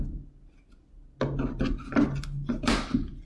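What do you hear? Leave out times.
A deck of tarot and oracle cards handled on a wooden table.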